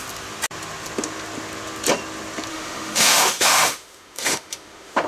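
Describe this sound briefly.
Makita cordless impact driver run in short bursts, hammering out the bolts that hold a mower deck spindle.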